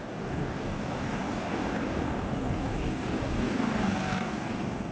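A motor scooter's small engine passes close by, growing louder to about four seconds in and then fading.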